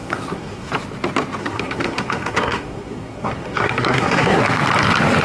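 A foil-lined plastic pouch crinkling and crackling in the hands, then, about three and a half seconds in, denser and louder rustling as soft-serve powder is shaken out of it into a steel pail.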